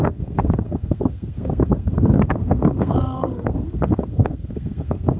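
Wind buffeting the microphone: a loud, ragged rumble with irregular gusts, and a brief pitched sound about three seconds in.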